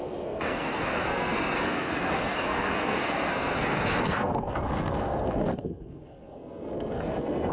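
White water rushing and churning around a kayak, close on the camera. The bright hiss cuts off about three and a half seconds in as the camera goes under, leaving a muffled underwater rush and gurgle that dips briefly and swells again.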